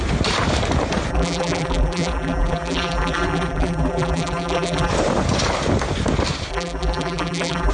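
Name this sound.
fishing boat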